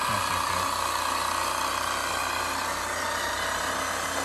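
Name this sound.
RC truck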